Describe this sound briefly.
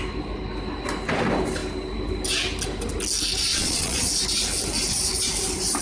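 Hissing at the winding station of a PET sheet extrusion line.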